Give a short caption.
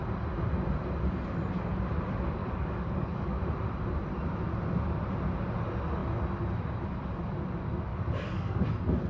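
London Underground 1972 Stock Bakerloo line train heard from inside the carriage.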